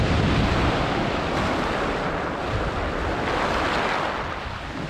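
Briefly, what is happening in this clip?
Sea waves breaking and washing up and back over a pebble shingle beach.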